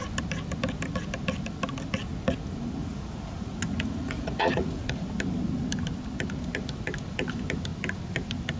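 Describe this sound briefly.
Metal teaspoons stirring in ceramic mugs, clinking against the sides in quick runs of light ticks.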